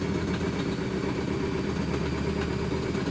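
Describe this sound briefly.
Front-loading washing machine with a steady hum from the drain pump while the drum turns slowly.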